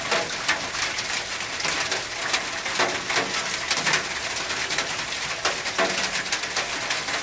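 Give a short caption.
Rain on a tin roof: a steady hiss of rainfall with irregular louder drops knocking on the metal.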